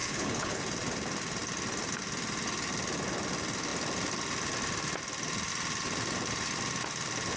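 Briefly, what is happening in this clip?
Pulse jet engine of a control-line speed model running steadily on the ground at full power, a loud continuous buzzing drone, with a few brief dips in level.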